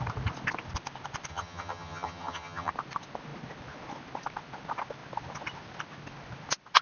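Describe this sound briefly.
Close-miked mouth sounds of a person chewing a bite of jalebi: a steady run of quick, irregular wet smacks and clicks.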